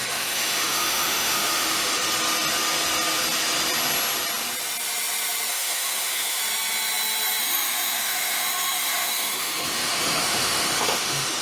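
Portable band saw starting with a rising whine, then running steadily while cutting through aluminium round bar, and winding down with a falling whine about eleven and a half seconds in. A quieter steady hum of the metal lathe running follows near the end.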